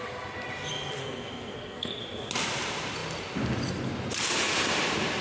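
Badminton rally: two sharp racket hits on the shuttlecock about two seconds apart, each followed by a rush of noise, with short high shoe squeaks and footfalls on the court mat, echoing in a large hall.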